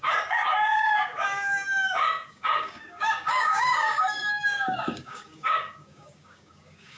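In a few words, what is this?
rooster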